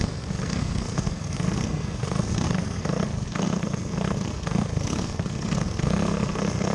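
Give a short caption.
Dirt-track racing go-kart engine at race speed, heard from on board, its pitch rising and falling as the kart works through the laps.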